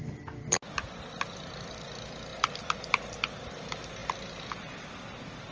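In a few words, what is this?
wind spinner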